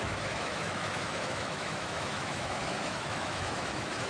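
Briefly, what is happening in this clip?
Heavy hail falling: a dense, steady rush of hailstones.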